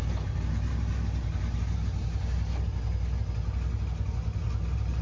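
Chevy C10 pickup's engine running with a loud, steady low rumble, heard from inside the cab.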